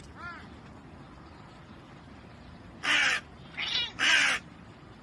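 Crow cawing three times in quick succession, harsh rasping calls about two and a half seconds in.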